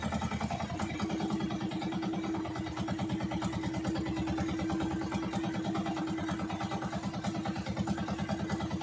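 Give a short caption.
Small engine of an outrigger fishing boat running steadily under way, with a fast, even pulsing throb.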